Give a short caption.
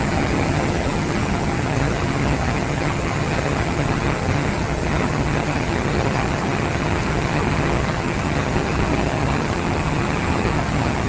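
Floodwater pouring over a dam spillway and churning through the rapids below it: a loud, steady rush of water.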